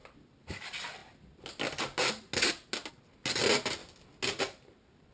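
Tape being peeled off a clear plastic GoPro display box, in a series of short noisy pulls with the plastic case crackling.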